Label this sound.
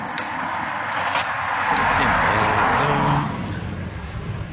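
car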